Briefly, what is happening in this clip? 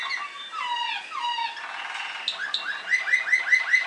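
Waterslager (Malinois) canary singing.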